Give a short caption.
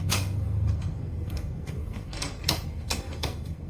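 Royal Enfield Bullet gearbox, open on the bench, being worked by hand from fifth gear back to neutral: a series of sharp, irregularly spaced metallic clicks as the selector and gears shift and engage, over a low steady hum.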